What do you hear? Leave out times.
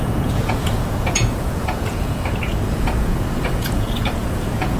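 A clock ticking steadily in a quiet room, with a few sharper clicks standing out.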